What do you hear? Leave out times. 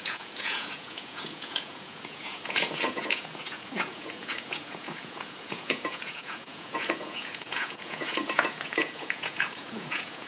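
Cat crunching dry kibble: quick, irregular crunches of bites and chewing, coming in runs with short pauses between.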